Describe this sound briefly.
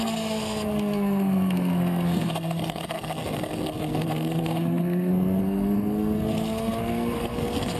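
Motorcycle engine idling steadily.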